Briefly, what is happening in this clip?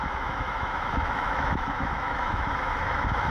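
Steady hum of distant road traffic, with wind buffeting the microphone in scattered low thumps.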